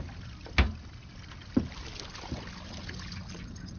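Knocks on the aluminium jon boat: one sharp knock about a second in, the loudest sound, and a duller thump near two seconds, over a steady low hum.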